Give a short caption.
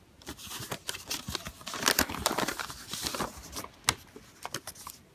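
Thin origami paper rustling and crackling as it is folded and its creases are pressed down by hand.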